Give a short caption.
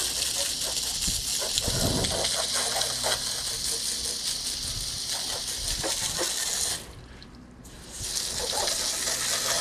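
Garden hose pistol-grip spray nozzle jetting water onto a zero-turn mower, a steady hiss with splashing off the deck and body.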